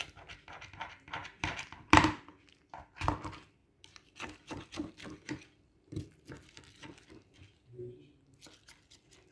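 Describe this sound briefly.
Knife cutting through a baked lasagna in a ceramic baking dish. The hard-browned pasta top crackles and tears, and the blade scrapes and knocks against the dish in irregular strokes, with a few sharper knocks.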